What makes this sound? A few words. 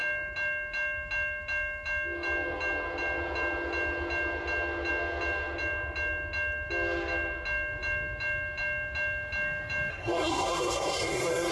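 train horn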